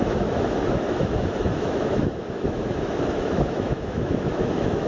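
Steady low rushing noise with no distinct events, heaviest in the low end.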